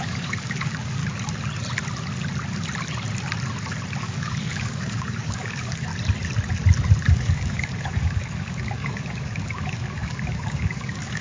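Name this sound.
stream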